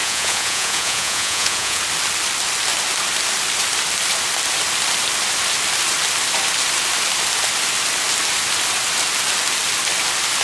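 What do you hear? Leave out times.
Heavy rain falling steadily: a dense, even hiss with scattered sharp ticks.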